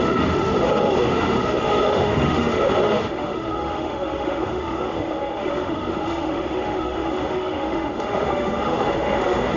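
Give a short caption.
Hand-turned stone quern (chakki) grinding roasted wheat coarsely.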